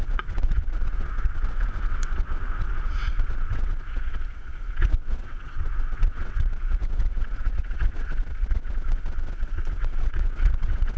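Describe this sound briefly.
Mountain bike descending a rough dirt trail: wind rumbling heavily on the camera microphone over constant rattling and knocking of the bike on the bumps, with a steady high buzz underneath.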